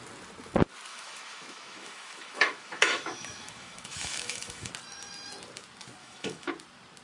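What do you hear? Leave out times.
Metal cookware being handled on and around a wood-burning stove: a string of sharp knocks and clanks.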